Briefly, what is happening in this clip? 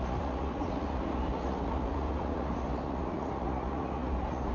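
Boeing 737-800 airliner's two CFM56-7B jet engines heard from far below as it passes high overhead: a steady, even low rumble.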